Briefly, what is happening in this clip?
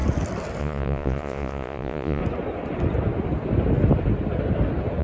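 Wind blowing across the microphone.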